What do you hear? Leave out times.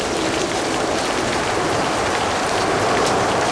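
Light rain falling steadily, with traffic hissing past on wet road.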